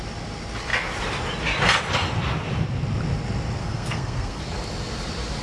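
Freight train rolling slowly through a rail yard: boxcars and CSX GP40-2 and GP38-2 diesel locomotives passing close by, a steady low rumble of engines and wheels on rail. Brief harsher wheel-and-rail clatter about a half and one and a half seconds in.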